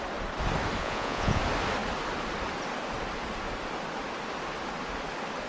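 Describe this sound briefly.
Shallow stream running over stones, a steady rushing.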